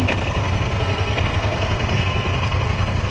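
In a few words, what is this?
motorcycle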